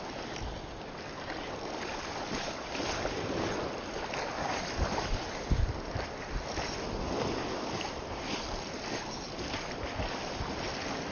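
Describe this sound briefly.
Ocean surf washing and breaking.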